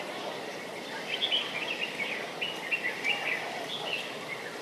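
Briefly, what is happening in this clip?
Small birds chirping in short scattered phrases over a steady wash of outdoor background noise.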